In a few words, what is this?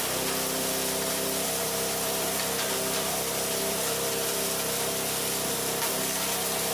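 grain mill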